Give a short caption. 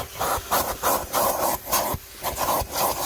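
Canister vacuum running with a steady hiss and motor tone, its plastic crevice nozzle scraping and rubbing back and forth over car floor carpet in rapid strokes.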